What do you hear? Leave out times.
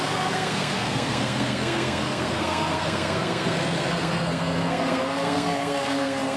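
Several vintage sports racing cars, Shelby Cobras among them, running at speed through a corner with their V8 engines at high revs. The overlapping engine notes rise and fall as the cars pass.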